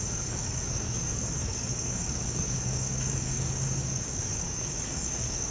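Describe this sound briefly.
Woodland insect chorus trilling steadily.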